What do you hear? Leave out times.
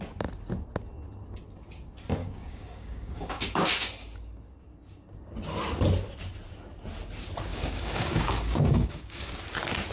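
A cardboard box and its packaging being opened and handled: irregular knocks, scrapes and rustles of cardboard and plastic.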